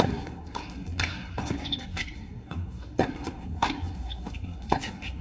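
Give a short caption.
Tennis balls struck by rackets and bouncing on a hard court during a doubles rally.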